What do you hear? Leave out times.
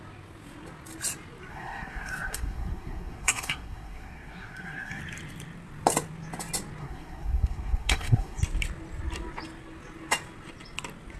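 Steel spoon clinking against steel bowls.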